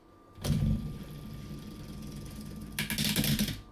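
LEGO Technic transmission spun by hand: plastic gears and clutch drum whirring steadily after an abrupt start about half a second in, then a fast run of ratchet clicks near the end as it slows.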